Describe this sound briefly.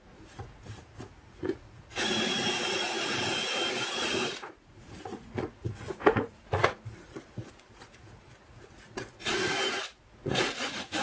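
DeWalt cordless drill with a step bit cutting holes through a thin wooden plate, running in bursts.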